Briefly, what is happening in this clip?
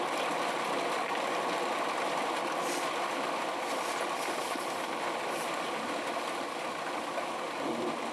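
Rolling thunder from a severe thunderstorm.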